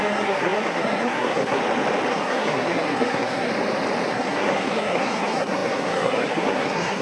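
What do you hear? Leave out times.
Shallow mountain stream running over stones: a steady rush of water.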